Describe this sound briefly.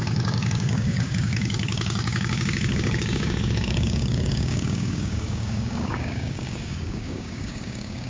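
A stream of motorcycles, many of them cruisers, rumbling past one after another as they slow and accelerate through a roundabout, engine pitch rising and falling.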